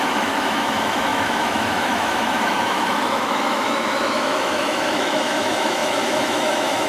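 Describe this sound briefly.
Hand-held gas blow torch burning steadily, its flame played onto hardened PLA plastic to melt it off a 3D printer's hot end: a loud, even rushing hiss.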